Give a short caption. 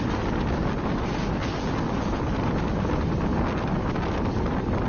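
Loud, steady wind rushing over the microphone, mixed with the running noise of a moving passenger train.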